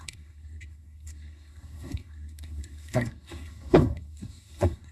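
A series of irregular knocks and thumps, about five, the loudest about four seconds in, over a steady low hum.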